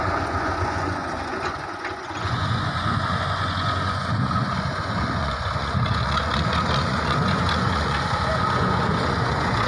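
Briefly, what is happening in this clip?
Farm tractor engine running steadily.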